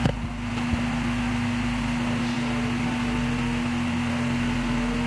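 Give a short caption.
A steady low hum with an even hiss.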